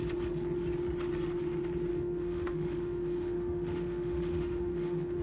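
Kitchen paper rustling and crinkling as cut raw potato strips are patted dry in a ceramic dish, over a loud, steady electric hum with one clear tone.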